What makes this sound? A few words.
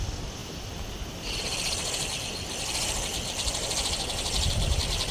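animal chorus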